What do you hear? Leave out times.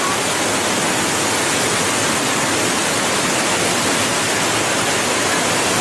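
River water rushing steadily over a low stepped weir, a continuous whitewater rush with no breaks.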